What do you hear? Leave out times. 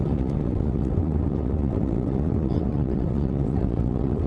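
Steady engine and airflow noise inside the cabin of an Airbus A320 climbing after take-off, an even deep rush with no change in level.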